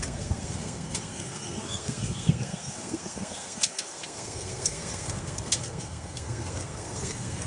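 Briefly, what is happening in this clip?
Outdoor ambience: a steady low rush of wind on the microphone, with scattered sharp ticks and faint distant birdsong.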